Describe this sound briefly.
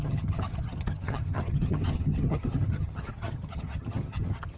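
An American bully dog panting as she walks on a leash, with irregular footsteps on asphalt.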